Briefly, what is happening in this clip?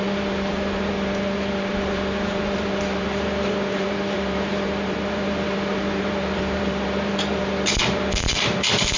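Electric arc welding crackling and spitting in two bouts of tack welding on steel.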